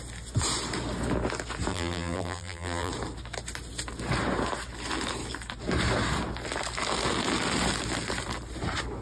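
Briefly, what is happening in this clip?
Hands crushing and crumbling soft pasted gym chalk blocks: dry crunching and crackling.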